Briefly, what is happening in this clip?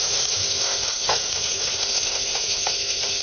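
Butter melting and frying in a hot pan: a faint, steady high sizzle with scattered pops.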